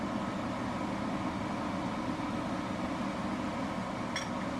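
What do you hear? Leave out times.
Steady mechanical whir in a kitchen.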